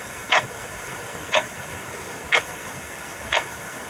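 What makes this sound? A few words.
clock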